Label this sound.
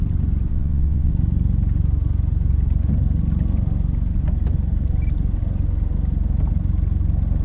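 wind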